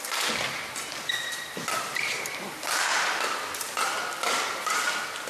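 Badminton rally: rackets strike the shuttlecock back and forth in several sharp hits, the loudest about two and a half seconds in, with short squeaks of players' shoes on the court mat between them.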